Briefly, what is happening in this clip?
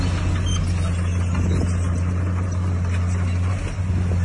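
Heavy diesel engine of earthmoving machinery running steadily under work, a deep constant hum with mechanical clatter over it.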